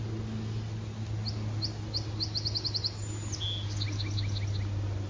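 A songbird singing: a run of short high notes that speeds up, then a brief high whistle and a few quick paired notes, over a steady low hum.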